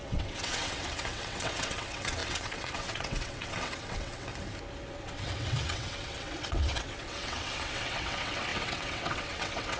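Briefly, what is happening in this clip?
Beaten egg with diced ham sizzling in a rectangular nonstick omelette pan, with the scrapes and a few sharp clicks of a fork and spatula as the egg is folded and rolled.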